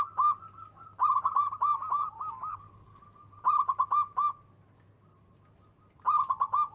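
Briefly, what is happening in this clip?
Zebra dove (perkutut) singing.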